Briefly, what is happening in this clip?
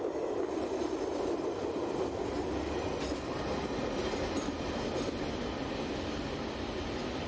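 Container wagons of a freight train rolling past on the rails, the wheels clacking over the rail joints, the sound slowly fading as the train runs away.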